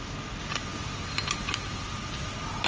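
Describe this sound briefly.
Scattered small metallic clicks and taps of a hand tool against a pot filler faucet's brass cartridge and metal body as the cartridge is worked.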